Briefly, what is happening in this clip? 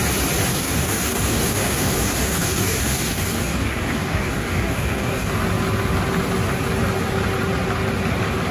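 Automatic car wash tunnel machinery running.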